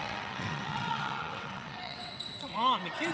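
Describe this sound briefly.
Indoor basketball game on a hardwood court: a ball bouncing, players and spectators shouting and talking in a large echoing gym, and a few short, high referee's whistle blasts.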